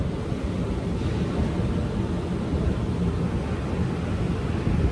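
Steady, even rushing noise of machinery running in the background, with no distinct knocks or tones.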